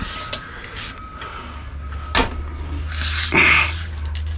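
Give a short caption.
Scattered metal clicks, clinks and knocks from hands working a motorcycle's rear wheel, axle and chain into place.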